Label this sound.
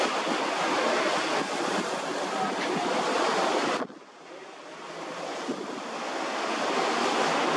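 water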